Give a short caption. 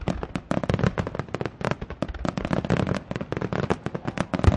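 Aerial fireworks going off in a dense, rapid barrage.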